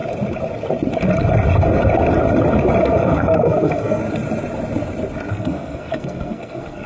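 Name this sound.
scuba bubbles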